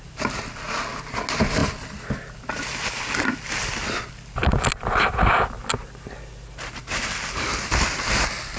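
Bubble wrap rustling and crackling and a cardboard box scraping as a wrapped glass teapot is lifted out, with scattered clicks and knocks from handling. It is loudest and busiest a little over halfway through.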